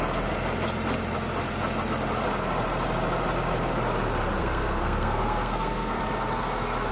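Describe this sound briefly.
John Deere tractor's diesel engine running steadily as the tractor drives and turns with a rotavator hitched behind, a faint wavering whine above the engine note.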